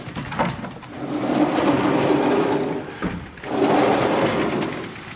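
Sliding chalkboard panels rumbling along their tracks as they are moved up and down, in two long strokes with a short pause between them, after a knock a little under half a second in.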